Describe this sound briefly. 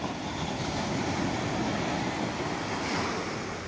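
Ocean surf: a small wave breaking and washing up a sandy beach.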